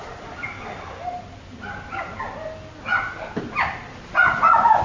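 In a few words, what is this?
dog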